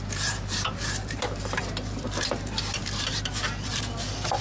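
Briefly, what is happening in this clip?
Metal tools and parts clinking and scraping as a mechanic works on a car engine: irregular sharp clinks and taps over a steady low hum.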